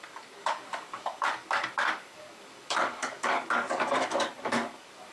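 Kitchen dishes and utensils being handled and set down: a quick, uneven string of knocks and clinks.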